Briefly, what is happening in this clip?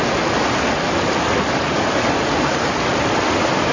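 A shallow, rocky river rushing over stones in a steady wash.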